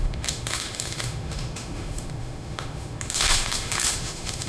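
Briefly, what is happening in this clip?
Packaging crinkling and rustling, with many small clicks, as trading card packs are opened and the cards handled.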